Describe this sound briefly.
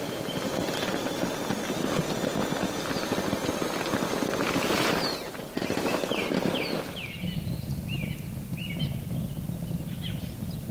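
Rustling nylon and clicking handling noises as a sleeping pad is inflated with a pump sack.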